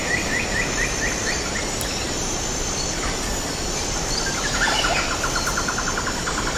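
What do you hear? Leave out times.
Forest ambience: a high insect buzz pulsing evenly.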